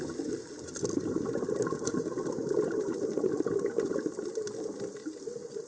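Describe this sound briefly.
Scuba diver breathing through a regulator underwater.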